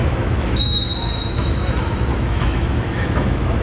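Referee's whistle blown once, a shrill steady blast of nearly a second, the signal for the server to serve, over steady gym background noise.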